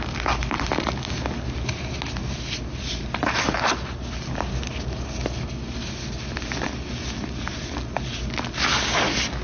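Hands squeezing and crumbling a powdery slab of Comet and Ajax scouring powder mixed with gym chalk, making soft crunches and sharp crackles, with a quick run of crackles about half a second in. Near the end comes a soft rushing hiss as handfuls of the powder pour back down.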